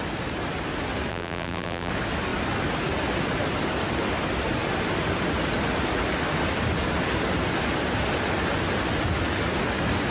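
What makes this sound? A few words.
floodwater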